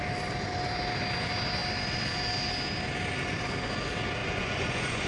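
Tupolev Tu-204 airliner's twin turbofan engines running while it taxis: a steady jet rumble with an even high whine.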